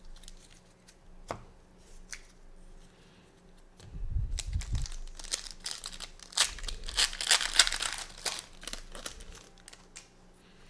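A trading card pack wrapper being torn open and crinkled by hand, with a few faint clicks first and then tearing and crinkling from about four seconds in until about nine seconds in.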